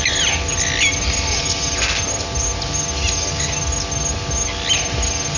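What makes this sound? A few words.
bird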